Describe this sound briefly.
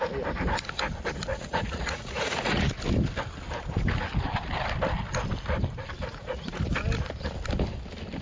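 Kelpie sheepdog panting as it runs, heard close up from a camera strapped to its body, with many quick knocks and rustles from its movement against the mount.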